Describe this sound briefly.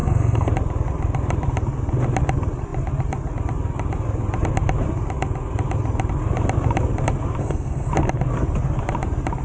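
Motorcycle running while being ridden, a steady low rumble with frequent small knocks and rattles.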